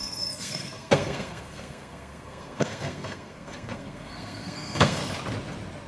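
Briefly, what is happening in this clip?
Front-loading garbage truck pulling up and stopping at the curb: engine running, brakes squealing in high rising and falling glides, and repeated clanks and bangs of metal from the truck's body and carrier bin.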